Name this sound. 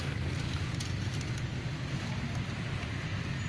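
vehicle engine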